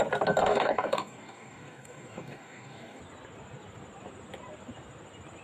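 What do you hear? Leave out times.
Liquid splashing and sloshing in a plastic basin as an engine cylinder head is moved and scrubbed by hand in it, with a few sharp knocks of metal. The sound comes in bursts.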